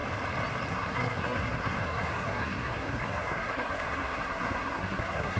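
Water spilling over a low weir on a small stream: a steady, even rushing.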